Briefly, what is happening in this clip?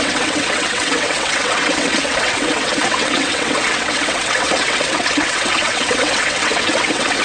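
Steady sound of running water, like a stream trickling, with no breaks or changes.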